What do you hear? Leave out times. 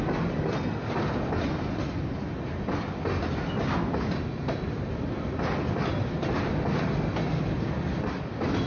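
Freight train of covered hopper cars rolling past close by: a steady rumble with repeated clicks of the wheels over the rail joints.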